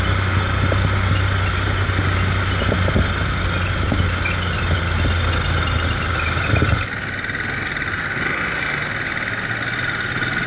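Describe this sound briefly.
Motorcycle engine running on hydrogen gas split from water by an onboard electrolysis unit.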